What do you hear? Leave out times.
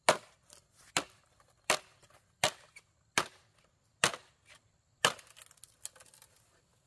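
Machete chopping at a green bamboo pole: sharp woody knocks.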